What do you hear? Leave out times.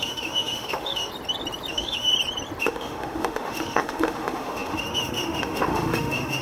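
A motorbike running on a rough dirt mountain track, heard from the pillion seat, with bumps and knocks from the road and the engine swelling a couple of times.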